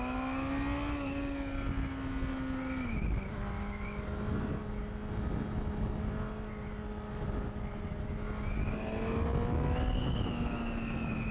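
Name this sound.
motorcycle engine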